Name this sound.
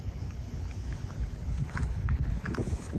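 wind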